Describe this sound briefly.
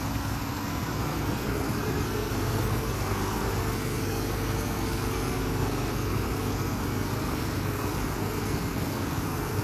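MacNeil/PECO car wash tunnel equipment running: a steady hiss of water and foam spraying onto a car, with spinning wrap-around cloth brushes and a machine hum underneath.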